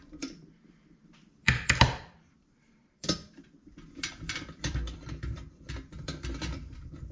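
Small metal clicks, taps and rattles of a hand driver working the nuts off a bathroom exhaust fan's motor mount, with a sharp knock about one and a half seconds in and another about a second and a half later. Quick clicking and rattling builds up over the last few seconds.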